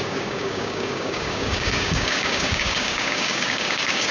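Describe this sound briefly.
Steady rain falling.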